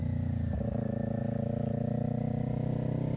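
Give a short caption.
Kawasaki Ninja 400's parallel-twin engine heard from on the bike.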